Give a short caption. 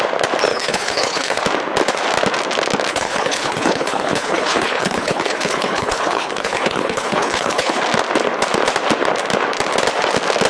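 Many consumer fireworks going off at once: a dense, unbroken run of bangs and crackle from aerial shells and rockets bursting overhead.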